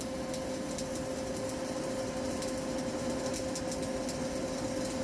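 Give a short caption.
Hyundai MIG/MAG/CO2 welding power source switched on and idling: a steady electrical hum with two held tones over an even rushing noise.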